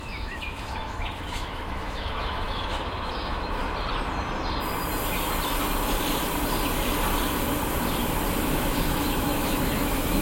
Beermannstr., Alt-Treptow, Berlin - man watering garden, ambience
garden area between Beermanstr. and S-bahn tracks. this area will vanish in a few years because of the planned A100 motorway.
(SD702 DPA4060)
Deutschland, European Union, 12 May 2013